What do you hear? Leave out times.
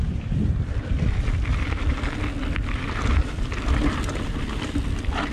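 Full-suspension electric mountain bike riding fast down a dirt and gravel singletrack: steady noise of the knobbly tyres rolling over loose ground, mixed with wind on the microphone.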